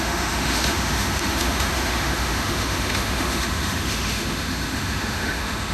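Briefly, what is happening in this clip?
Honda Odyssey's 3.5-litre V6 idling steadily and smoothly, with the P3400 rocker arm oil pressure fault cured by new pressure switches.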